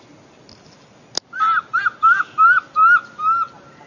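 A bird calling a run of six whistled notes, each rising then falling, about three a second, just after a single sharp click.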